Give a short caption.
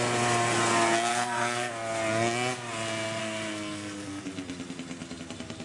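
Small two-stroke youth ATV engine revving up and falling back again and again as the throttle is opened and closed, with stretches of steadier running in between.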